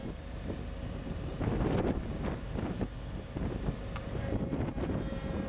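Wind gusting across the microphone over the low rumble of a ship's deck machinery, with a faint steady whine underneath.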